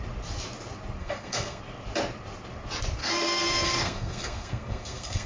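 A couple of sharp clicks, then a short mechanical whir of a small motor lasting under a second, just past the middle, over a low steady rumble.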